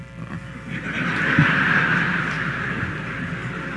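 A large audience in a hall laughing. The laughter swells about a second in and slowly dies away.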